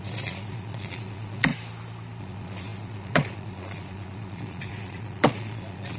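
Axe chopping into a fallen tree trunk: three sharp blows about two seconds apart, over a steady low hum.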